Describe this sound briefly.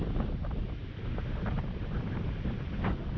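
A Jeep Wrangler's front tyre splashing through a shallow creek crossing.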